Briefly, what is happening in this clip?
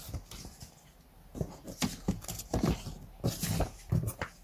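Paper and cardboard being handled: printed sheets rustling and crinkling against a cardboard box, with irregular light taps and knocks in two bursts.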